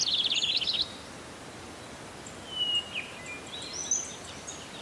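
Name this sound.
rooster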